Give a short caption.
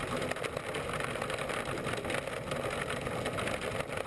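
Mini Sprint race car's engine running hard at racing speed, heard from an onboard camera mounted on the car: a loud, steady mechanical din with no let-up.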